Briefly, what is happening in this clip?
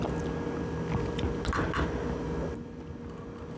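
A person eating spicy stir-fried instant noodles.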